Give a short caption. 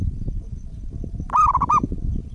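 Zebra dove (perkutut) cooing.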